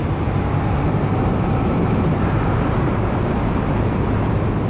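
Suzuki SFV650 Gladius V-twin engine pulling through a short burst of hard acceleration, heard under steady wind and road noise.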